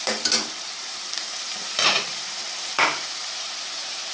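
Crushed onion frying in hot ghee in a pan, a steady sizzle, with four sharp knocks as it is stirred.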